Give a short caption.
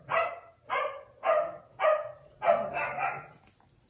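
Four-and-a-half-week-old puppy barking in short, high yaps.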